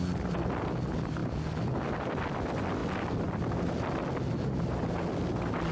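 Quadcopter's electric motors and propellers humming in a hover, recorded on board, with strong wind buffeting the microphone. The motor hum wavers in pitch as the flight controller holds position against the gusts.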